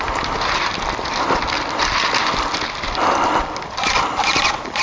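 Footsteps crunching on gravel and broken asphalt while walking, with gear rattling; a louder run of sharp crunches and clicks comes about four seconds in and again just after five.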